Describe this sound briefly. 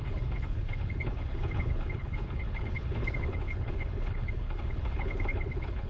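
Steady low rumble of wind buffeting the microphone while riding, with a faint high ticking that comes and goes throughout.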